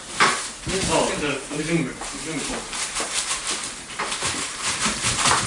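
People talking quietly, with a run of rapid, crisp clicks and crinkles in the second half as a knife cuts on a plastic cutting board among plastic food packaging.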